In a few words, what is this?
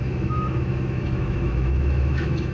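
backhoe loader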